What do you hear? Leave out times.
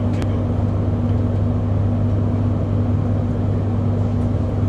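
Steady hum inside an electric commuter train carriage standing at a station platform.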